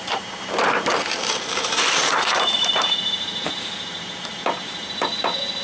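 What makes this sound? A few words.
plastic film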